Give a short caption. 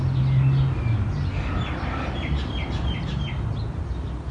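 Small birds chirping and twittering over a low outdoor background rumble.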